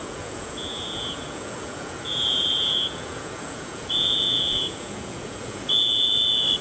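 Motion warning beeper of a passenger boarding-stair truck pulling back from an airliner's door: four long, high-pitched beeps, one about every two seconds.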